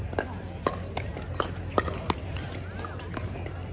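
Pickleball paddles striking the plastic ball in play: about eight sharp pops at irregular intervals, some louder and some fainter.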